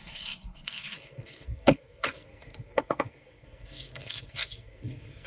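Metal spoon scraping the flesh of a ripe avocado out of its skin in short rasping strokes, with several sharp clicks of the spoon against a glass bowl, the loudest about one and a half seconds in.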